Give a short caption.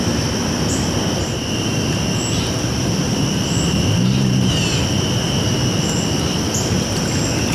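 Steady chorus of crickets and other insects trilling.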